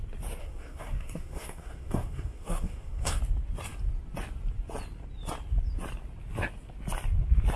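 Footsteps on a gravel road, about two steps a second.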